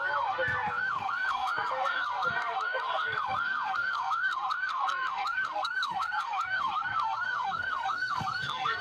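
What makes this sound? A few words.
police siren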